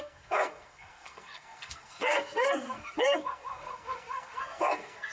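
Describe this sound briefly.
Hunting dogs barking in quick, sharp barks.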